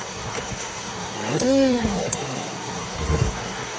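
A single drawn-out vocal call about one and a half seconds in, rising then falling in pitch, with two sharp clicks during it.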